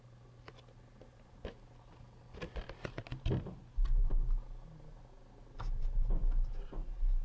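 Glossy cardboard fold-out booklet being unfolded and handled: scattered crinkles and clicks, thickest about three seconds in and again around six seconds. From about four seconds a low rumble of handling noise runs under them.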